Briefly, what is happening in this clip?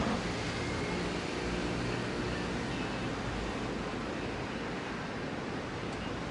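Outdoor city ambience.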